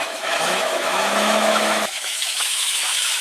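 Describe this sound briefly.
Off-road 4x4 SUV engine revving hard, its wheels spinning in mud, the engine note rising.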